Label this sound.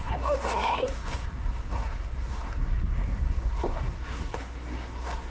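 footsteps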